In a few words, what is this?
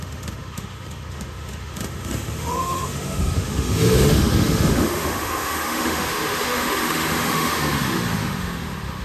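combine harvester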